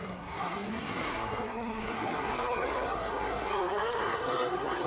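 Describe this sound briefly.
Two drift cars' engines revving hard, the pitch swinging up and down again and again as the throttle is worked through a tandem drift, over the hiss and screech of spinning rear tyres.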